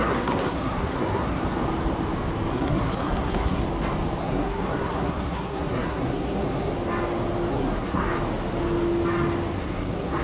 興昌村, Donghe Township - In front of a small temple
In front of a small temple, Traffic Sound, Ducks and geese, Very hot weather
Zoom H2n MS+ XY